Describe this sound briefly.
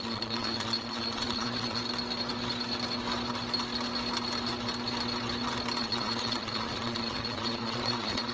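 Small Atlas metal lathe running steadily under power, set up for cutting a 24-threads-per-inch thread: a constant hum with a steady high whine.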